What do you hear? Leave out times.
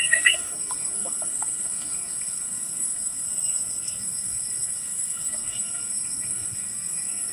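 A bird calling.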